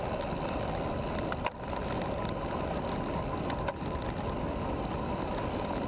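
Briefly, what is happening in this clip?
Steady rushing wind noise on a GoPro microphone mounted on an M5 carbon high-racer recumbent bicycle descending at speed, mixed with the tyres rolling on asphalt.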